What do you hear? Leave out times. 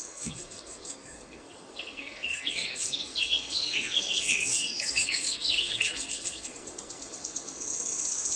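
Birds chirping in several bursts of high, quick twittering, with trills and falling runs of notes.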